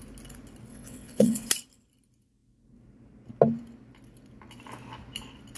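Metal keys on a ring jingling and clinking against a brass padlock while the right key is found and fitted, with two sharp clinks about one and a half seconds in, another near the middle, and lighter jingling towards the end.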